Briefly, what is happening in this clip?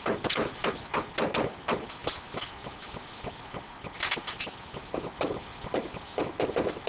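Irregular light taps and clicks, in quick clusters, of a pen writing on an interactive whiteboard.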